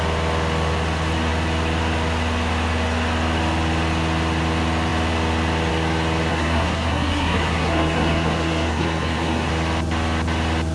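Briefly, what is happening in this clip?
Cessna 172SP's four-cylinder Lycoming engine and two-blade propeller running steadily at takeoff power, heard from inside the cabin, through the takeoff roll, liftoff and initial climb.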